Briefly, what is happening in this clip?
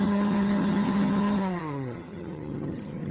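Echo Kioritz CSVE3502G chainsaw's two-stroke engine revving with no cut being made.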